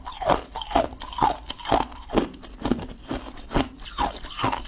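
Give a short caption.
Ice cubes being bitten and chewed close to a clip-on microphone: rapid, dense crunching and cracking of hard ice.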